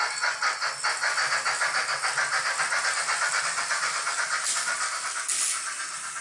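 Tsunami TSU-2200 steam sound decoder in a Mantua 4-6-2 model locomotive playing steam exhaust chuffs at a fast, even beat of about five a second. Two short, sharp hisses sound near the end, and the chuffing grows softer.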